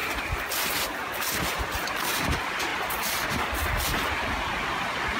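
Footsteps crunching in soft snow, about two steps a second, stopping about four seconds in, over the faint steady rush of a creek just freed of ice.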